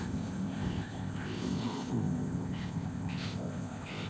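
Off-road 4x4's engine revving up and down several times under load as the vehicle crawls over rocks.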